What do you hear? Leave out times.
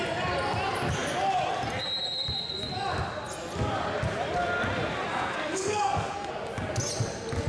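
A basketball being dribbled and bouncing on a hardwood gym floor, with players' and spectators' shouting voices echoing around a large gym.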